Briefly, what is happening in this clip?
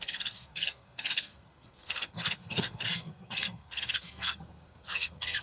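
Songbird nestlings begging in the nest.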